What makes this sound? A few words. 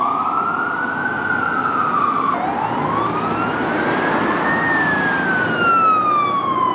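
siren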